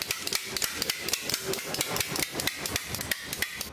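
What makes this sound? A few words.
staple gun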